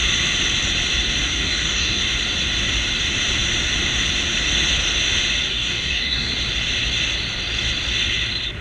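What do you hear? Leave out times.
Motorcycle riding along a road, with its engine hum and wind noise.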